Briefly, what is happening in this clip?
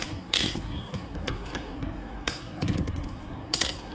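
Scattered mechanical clicks and knocks of plastic and metal parts being handled while a Ricoh MP C306 copier is taken apart.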